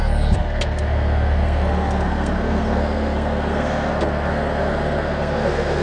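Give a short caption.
Bobcat S300 skid-steer loader's turbo diesel engine running steadily as it works its forks under a log.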